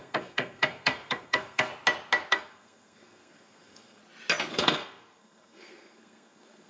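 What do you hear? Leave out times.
Ball-peen hammer tapping gasket paper against the edge of a tractor thermostat housing held in a vise, cutting out a new gasket.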